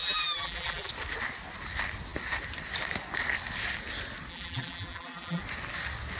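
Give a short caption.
Dogs playing on grass.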